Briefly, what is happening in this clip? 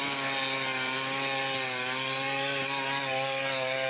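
Two-stroke petrol chainsaw cutting through a dead coconut palm trunk.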